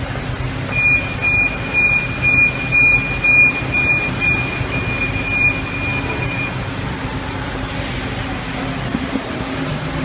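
Metro train's door-closing warning: a high beep repeating about twice a second for some five seconds, then held as one tone, over the steady hum of the standing train and station.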